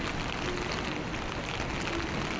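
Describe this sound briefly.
Steady rain with the hiss of traffic on a wet city street.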